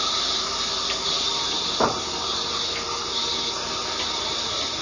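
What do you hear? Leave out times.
Steady hissing noise with a faint hum under it. A few sharp wooden knocks come through, about three, as sawn planks are handled and stacked.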